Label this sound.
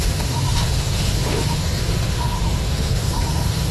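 bird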